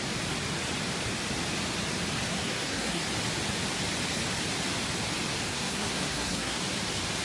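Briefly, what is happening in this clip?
Waterfall: white water pouring over a rock ledge into a pool, making a steady, unbroken rush of water.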